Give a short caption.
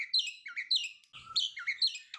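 Javan myna singing: quick phrases of sharp chirps and whistled notes broken by short pauses.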